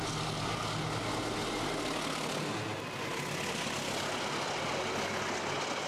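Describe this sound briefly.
Diesel-hauled passenger train passing at speed.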